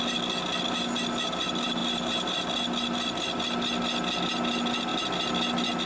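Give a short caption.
Milling machine running a slitting saw through a metal bar on slow power feed: a steady cutting whine with high ringing tones.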